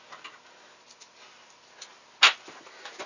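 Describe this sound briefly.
Light, irregular metal clicks and scrapes of a tap turned by hand in a T-handle tap wrench, cutting a 1/4-20 thread in a metal part held in a bench vise.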